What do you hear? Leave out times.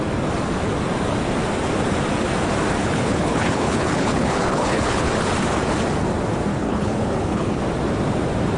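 Ocean surf.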